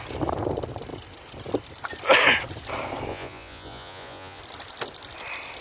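Small outboard motor idling with a fast, even ticking over a low rumble. A brief louder rush comes about two seconds in.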